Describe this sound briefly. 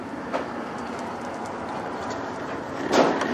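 Vegetables and mushrooms sizzling steadily on an open electric contact grill.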